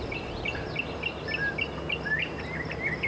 Truro Mocking Bird, Truro, Ma, Cape Cod
Truro Ma, Cape Cod, Mocking Bird